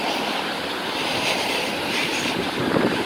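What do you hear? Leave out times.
Cars passing on a nearby road: steady tyre and engine noise.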